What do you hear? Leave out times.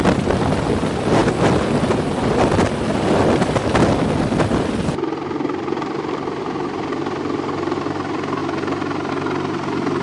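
Sikorsky CH-53E Super Stallion heavy-lift helicopter hovering low with an external sling load, its rotors and turbines running loud, with rotor wash buffeting the microphone.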